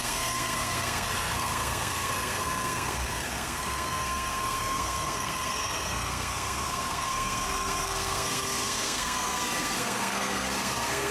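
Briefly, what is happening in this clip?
Walkera Lama 400 electric coaxial RC helicopter in flight, its motors and rotors giving a steady high whine.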